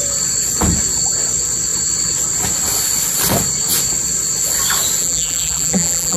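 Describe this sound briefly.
Steady, high-pitched drone of an insect chorus, such as crickets, from the rainforest.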